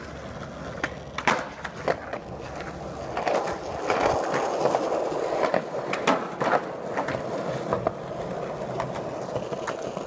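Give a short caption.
Skateboard wheels rolling on concrete, with sharp clacks of the board popping, slapping and landing.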